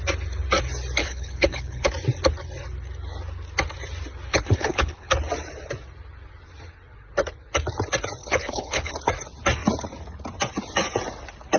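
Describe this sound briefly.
Scraper crunching through thick frost built up on a freezer's walls.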